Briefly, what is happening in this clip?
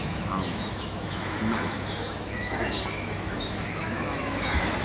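Asian short-clawed otters chirping.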